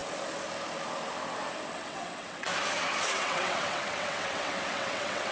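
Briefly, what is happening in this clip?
Road traffic on a wet road: car and truck engines running slowly over a steady hiss of tyres on water.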